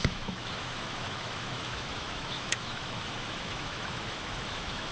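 Steady rushing outdoor noise, with a sharp click just after the start and a faint tick near the middle.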